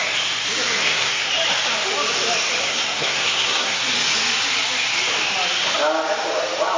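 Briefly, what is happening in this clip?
A pack of 4x4 short-course RC trucks racing on an indoor dirt track: a steady high hiss and whine of their electric motors and tyres on the dirt, with a voice talking over it.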